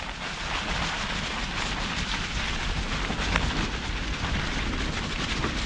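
Wind rumbling on the microphone and bicycle tyres rolling over a rough dirt trail, with scattered clicks and rattles; it gets louder about a second in.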